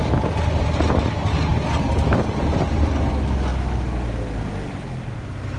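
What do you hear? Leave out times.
New Holland tractor's diesel engine running loud at raised revs.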